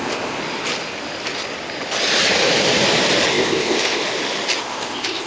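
Gentle surf on a pebble beach: small waves of a calmed sea washing up the shingle, with one wave surging in about one and a half seconds in, louder for a couple of seconds, then easing back.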